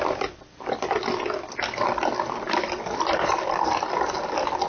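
Water poured from a clear plastic tub through a funnel into a plastic bottle: a faint, uneven trickling and splashing.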